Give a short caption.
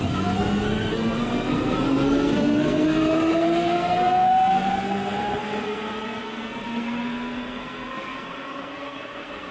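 Electric train accelerating, its traction motors giving several whining tones that rise steadily in pitch over rail and running rumble.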